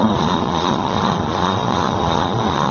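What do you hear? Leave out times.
Hand-turned chakki (rotary quern) grinding rice into flour: the upper millstone rubbing round on the lower one in a steady grinding rumble, with a faint even pulse from the turning.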